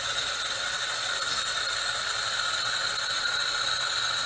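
Electric spice grinder running with a steady whir.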